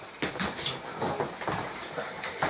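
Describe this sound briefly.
Scattered knocks, clicks and rustling of a person moving about a small room and handling things.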